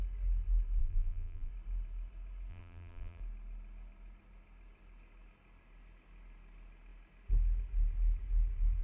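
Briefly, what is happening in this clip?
Wind buffeting the microphone of a camera hung from crane rigging: a heavy, uneven low rumble.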